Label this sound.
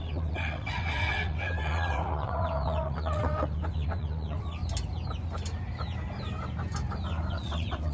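rooster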